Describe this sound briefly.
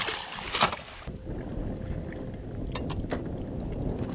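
Wind rumbling on the microphone over lapping lake water.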